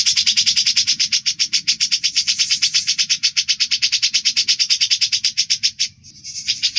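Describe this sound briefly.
A songbird's sharp, rapidly pulsed rattling trill.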